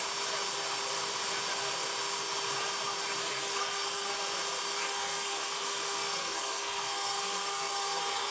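CNC engraving-machine spindle cutting into a marble cylinder under a water coolant stream: a steady whine of several tones over the grinding hiss of the bit on stone.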